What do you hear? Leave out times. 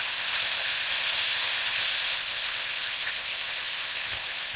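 Small creek waterfall pouring steadily over a rock ledge into a shallow pool: a continuous, even hiss and splash of falling water.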